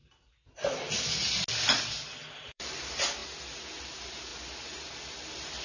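Shower turned on at its single-handle valve: water starts spraying about half a second in and runs as a steady hiss, broken off for an instant just past the middle.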